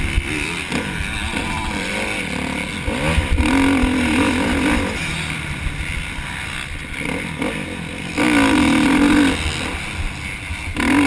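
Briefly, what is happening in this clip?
KTM motocross bike engine heard from the rider's helmet camera, revving hard and falling off again and again as the throttle is opened and shut around the dirt track.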